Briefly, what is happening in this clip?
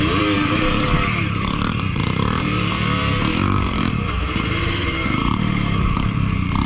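Yamaha DT125 two-stroke single-cylinder dirt bike engine revving up and down again and again at low speed as the bike is blipped over river rocks, with rushing river water behind.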